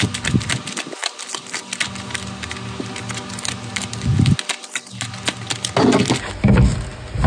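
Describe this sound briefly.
Clear plastic packaging sleeves and paper stationery (memo pads and sticker sheets) being handled on a table.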